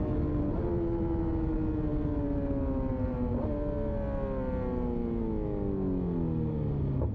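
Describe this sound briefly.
Motorcycle engine under way, its pitch rising in a couple of short pulls.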